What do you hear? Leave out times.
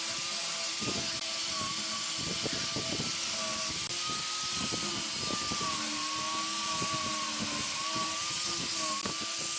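Angle grinder fitted with a sanding pad running with a steady high whine and hiss, sanding wooden slats.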